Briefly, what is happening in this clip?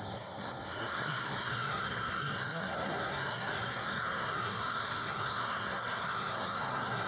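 Insects trilling in a steady chorus, a high, fast-pulsing continuous sound, with a fainter, lower-pitched tone that swells and fades beneath it.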